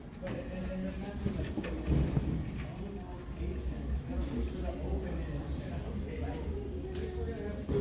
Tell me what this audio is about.
Soundscapes > Indoors
AMBSprt-Samsung Galaxy Smartphone, MCU Billiards Ambience, Break Shots, Teenage Boys Walla Nicholas Judy TDC
Billiards ambience with break shots and teenage boys walla.
teenage, ambience, boys, walla, break-shot, billiards